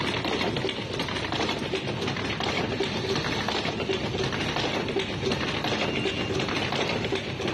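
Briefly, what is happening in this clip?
Automatic transformer assembly machine running: a steady, rapid clicking and clattering of its moving parts.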